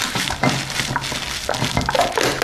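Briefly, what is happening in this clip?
Clear plastic shrink-wrap being torn off an instant noodle cup and crumpled in the hands.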